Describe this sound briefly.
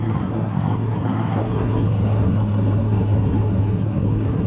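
Harley-Davidson V-Rod Muscle's 1250 cc liquid-cooled V-twin running steadily at cruising speed, heard from the rider's helmet.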